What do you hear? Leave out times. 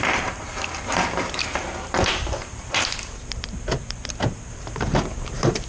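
A set of car keys jangling as they are handled.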